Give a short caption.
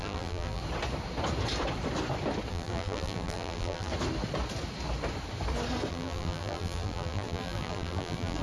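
Train rolling along the track.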